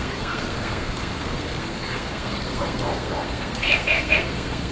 樹蛙亭, 埔里鎮桃米里 - After the thunderstorm
Frogs chirping, After the thunderstorm, Insects sounds, Dogs barking
Nantou County, Puli Township, 桃米巷29-6號